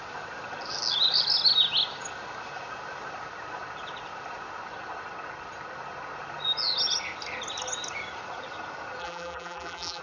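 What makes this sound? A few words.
bird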